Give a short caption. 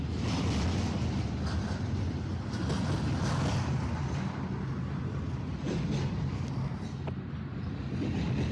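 Double-stack intermodal freight train's well cars rolling past close by: a loud, steady low rumble of steel wheels on rail.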